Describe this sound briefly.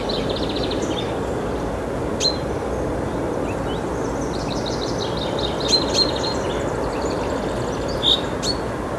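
Small songbirds singing repeated chirping and trilling phrases over a steady low background noise.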